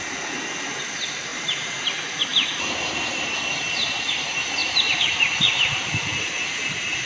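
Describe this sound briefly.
Forest ambience of insects droning steadily.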